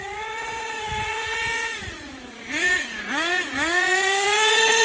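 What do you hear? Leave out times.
HPI Racing Monster ATV radio-controlled quad's two-stroke nitro engine, running on 25% nitro fuel, revving up and down in repeated bursts as the quad is driven.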